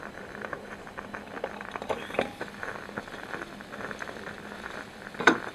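Sour-cabbage broth bubbling in a miniature copper hotpot, a steady fizzing simmer with many small pops. A few knocks on top, the loudest and sharpest near the end.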